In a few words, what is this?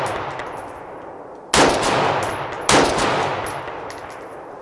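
rifle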